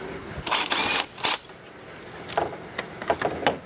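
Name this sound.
cordless ratchet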